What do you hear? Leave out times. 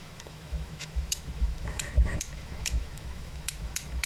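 Flint struck against a fire steel: about a dozen sharp, high clinks in quick irregular runs, with a pause before a last short burst of three.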